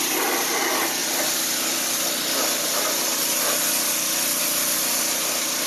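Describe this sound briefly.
Small gas engine of a Craftsman pressure washer running steadily, with the hiss of its high-pressure water jet spraying a snowplow blade.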